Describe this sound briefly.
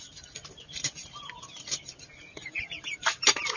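Chickens clucking in the background, with scattered sharp clicks and knocks from fish being cleaned with a knife and from basins and a bamboo sieve basket being handled.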